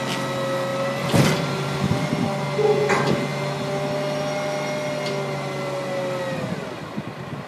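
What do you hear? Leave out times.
MAN truck's hook-lift hydraulics and engine whining steadily under load as the hook arm pulls a steel roll-off container up onto the chassis, with a couple of metal clunks from the container.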